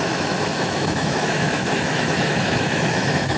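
Handheld butane kitchen torch burning with a steady hissing flame, caramelizing turbinado sugar on top of oatmeal.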